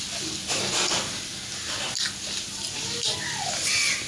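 A person eating rice by hand from a steel plate: chewing and mixing, with four sharp clicks about a second apart.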